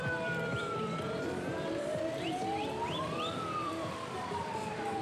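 Police siren wailing, its pitch sliding slowly down, then up to a peak about three and a half seconds in, then down again.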